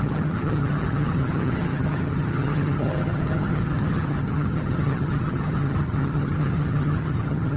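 Steady wind rush and buffeting on the microphone of a motorcycle moving at speed, with the bike's running and road noise underneath as one continuous rumble.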